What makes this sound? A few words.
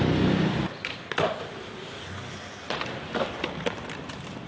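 traffic, skateboard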